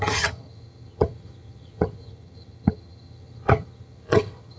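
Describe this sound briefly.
Bamboo being chopped with a hand tool.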